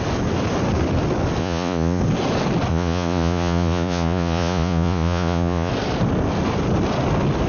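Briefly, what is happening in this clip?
Storm waves breaking and churning against the rocks of a breakwater, with strong wind buffeting the microphone: a dense, steady rush of noise.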